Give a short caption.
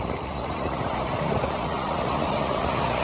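Motorcycle riding at speed, with wind rushing over the GoPro's microphone and the engine of a TVS Apache RR310, a single-cylinder bike, running underneath.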